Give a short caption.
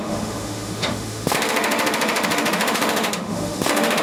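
Pneumatic rivet buster hammering its chisel against rivet heads on a wrought-iron beam, driving out old rivets, in five bursts of rapid blows with short pauses. In the pauses a low steady hum is heard.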